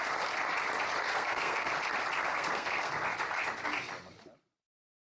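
Audience applauding, many hands clapping together; the clapping thins out about four seconds in, and then the sound cuts off abruptly to silence.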